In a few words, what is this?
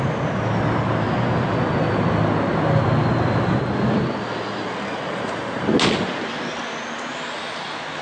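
catcher's mitt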